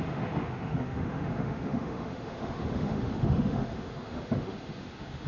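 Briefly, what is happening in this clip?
Thunderstorm: rain falls faintly.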